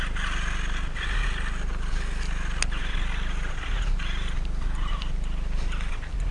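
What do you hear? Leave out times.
Tamiya TA02 RC truck's RC4WD 45-turn brushed electric motor and gears whining in repeated rising and falling bursts as it is driven over dirt, over a steady low hum.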